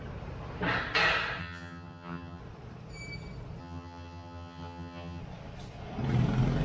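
City traffic heard from a moving motorbike: a steady engine rumble, a short loud hissing burst about a second in, and a brief high beep around three seconds. About six seconds in, a louder engine with a low steady pitch comes up and stays.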